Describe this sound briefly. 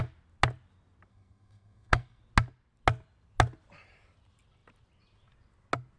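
Wooden mallet knocking on a wooden peg, driving it into a hole in a wooden crossbar.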